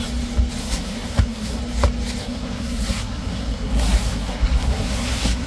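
A few faint taps and handling knocks from a handheld diagnostic scan tablet over a steady low hum and rumble.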